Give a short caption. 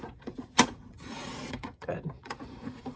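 Sliding paper trimmer cutting patterned paper: a couple of sharp clicks as the paper and cutting arm are set.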